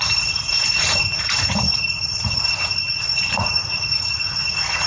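Steady high-pitched insect drone in two constant tones, with a few faint rustles and one sharp click about three and a half seconds in.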